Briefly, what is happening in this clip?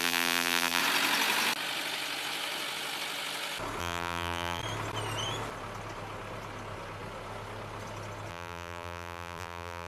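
Tractor engine running steadily while pulling an inter-row corn cultivator through a maize field, heard in several short clips joined by cuts.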